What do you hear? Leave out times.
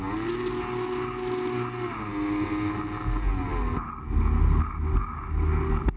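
Two-stroke engine of a Yamaha jet ski running at speed, its pitch rising and falling again and again as the throttle is worked. Wind buffeting and the hiss of water spray run underneath.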